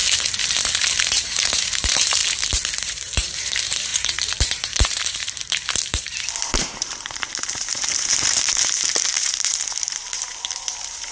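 Sodium metal reacting on water: a steady fizzing hiss with a string of sharp pops as burning pieces burst. The pops die out about six and a half seconds in, leaving a softer fizz.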